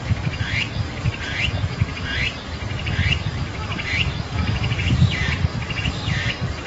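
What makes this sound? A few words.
bird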